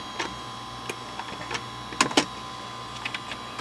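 Light computer mouse clicks while selecting in a restore program, with a louder double click about two seconds in, over a steady electrical hum.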